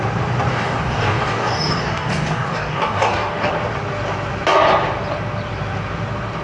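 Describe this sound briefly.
Hitachi tracked excavator's diesel engine running steadily while its demolition grab crunches and splinters timber and rubble.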